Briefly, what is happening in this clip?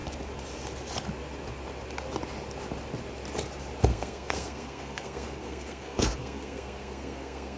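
Hands handling and working open a cardboard webcam retail box: scattered sharp knocks and taps, about ten of them, with light scraping and crackling between, over a steady low hum.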